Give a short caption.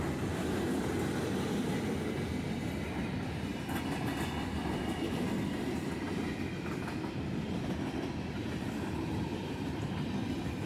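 Freight train cars rolling past at a grade crossing: a loud, steady rumble and rattle of steel wheels on the rails.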